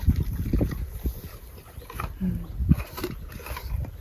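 Horse chewing an apple taken from a hand, with irregular crunches and low thuds close to the microphone.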